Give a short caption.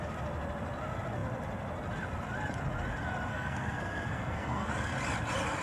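Redcat Gen 8 RC crawler's electric motor and gears whining as it drives through shallow flood water.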